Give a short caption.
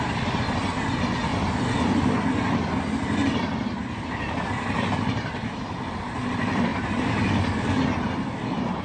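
Express train coaches passing close by at speed: a steady rush of wheels on rails with a repeated clatter.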